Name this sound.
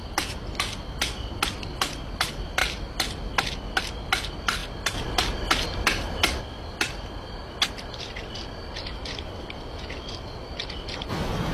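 machete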